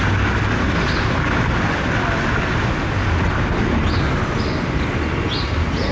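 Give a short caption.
Small birds chirping in the background.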